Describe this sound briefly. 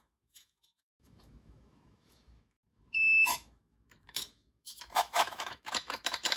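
Buzzer of an Arduino RFID door lock giving three quick high beeps.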